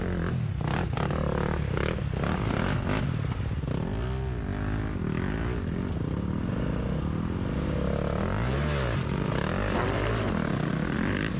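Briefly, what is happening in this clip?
Several off-road dirt bike engines revving hard, rising and falling in pitch over and over as the bikes are ridden through deep mud.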